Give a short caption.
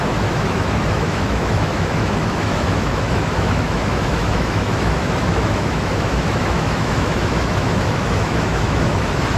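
Mountain stream rushing over rocks and small cascades, a steady full rushing of water.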